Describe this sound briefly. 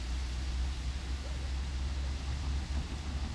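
Electric grade-crossing warning bell ringing over a steady low rumble and hiss; it sounds like only one of the crossing's electric bells is working.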